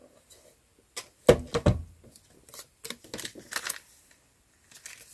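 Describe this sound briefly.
Crinkling and rustling of a clear cellophane treat bag and cardstock bag topper being handled, in irregular bursts.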